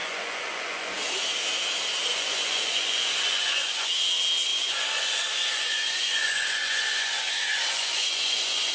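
Bandsaw sawing through a small cherry log fed along the fence, a steady run with a high whine; the blade bites into the wood about a second in and keeps cutting steadily.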